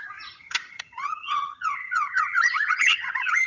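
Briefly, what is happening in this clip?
White-rumped shama (murai batu) singing loudly in full 'gacor' voice: phrase after phrase of clear held whistles, fast rattling trills and sharp clicking notes, with short breaks between phrases.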